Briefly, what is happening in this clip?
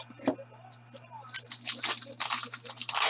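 Trading card pack wrappers being torn open and crinkled.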